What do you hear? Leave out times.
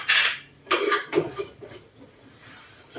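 Small hard items on a wooden dresser clinking and knocking as it is wiped down with a cloth: irregular taps and clatters, some louder than others.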